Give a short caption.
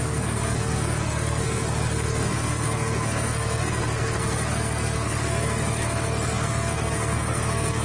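Steady drone of a mobile car shell baler's engine-driven hydraulic power unit running while its grab crane handles scrap car bodies.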